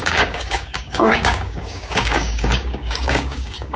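Paper rustling and light crackles as a spiral-bound notebook is opened and its pages turned, in a few short bursts.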